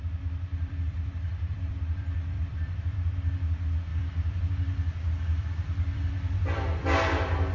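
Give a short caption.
Union Pacific diesel freight locomotives approaching and passing at the head of an intermodal train. The engines rumble steadily, growing louder as they near.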